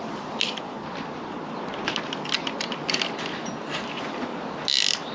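Metal clicking and ratcheting from a mountain bike's top-mount gear shifter being worked with pliers to free the old gear cable. There is one sharp click about half a second in, scattered small clicks, and a brief dense ratcheting rattle near the end.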